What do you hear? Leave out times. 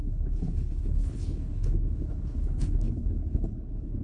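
Jeep Wrangler engine running with a steady low rumble as the vehicle moves off slowly.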